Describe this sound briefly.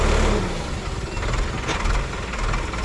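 Diesel farm tractor engine working under load as it drags a rear blade through the soil, a loud steady drone.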